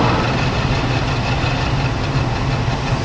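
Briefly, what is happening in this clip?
Metal lathe being started: a click.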